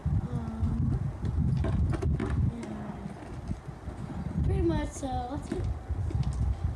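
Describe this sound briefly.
Wind buffeting the microphone in repeated low gusts, with a few sharp knocks and some faint voice-like sounds.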